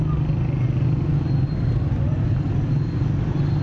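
Steady, loud low engine rumble with street noise.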